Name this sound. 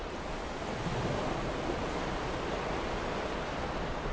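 noise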